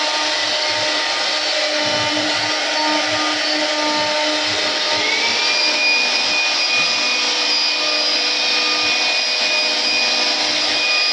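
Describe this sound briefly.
CNC router spindle running with a steady high whine over machining noise as it carves wood.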